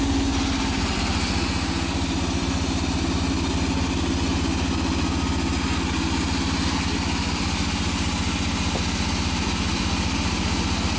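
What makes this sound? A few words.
band saw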